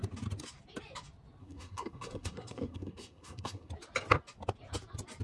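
Screwdriver turning the steel mounting screws of a range receptacle in a metal electrical box: a run of small, irregular metal clicks and scrapes, with a few louder clicks about four seconds in.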